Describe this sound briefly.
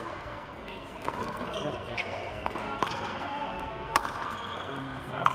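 Pickleball paddles hitting a plastic pickleball in rallies: a series of sharp pops at irregular intervals, over indistinct voices from the surrounding courts.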